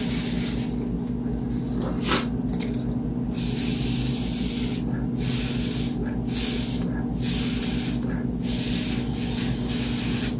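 Air hissing from a thin hose blown over wet epoxy resin, in spurts of one to two seconds with short breaks, over a steady low hum. A single tap comes about two seconds in.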